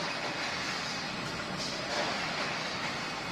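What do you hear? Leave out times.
Steel wire hanger PE powder coating machine running: a steady, dense metallic clatter with a hiss as coated wire hangers are carried along the conveyor and drop onto the pile.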